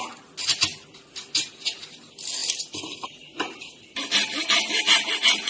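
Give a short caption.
Steel chisel paring and scraping wood.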